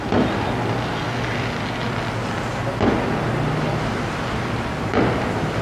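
Fireworks going off: three sharp bangs a couple of seconds apart, each trailing off briefly, over a steady low hum of city noise.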